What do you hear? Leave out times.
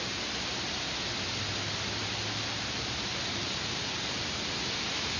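Heavy rain pouring down in a steady, dense hiss.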